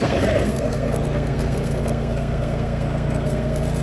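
2005 John Deere mini excavator's diesel engine, cold, just fired up and idling steadily. A slipping drive belt squeals along with it, as it does on this machine until the thermostat opens.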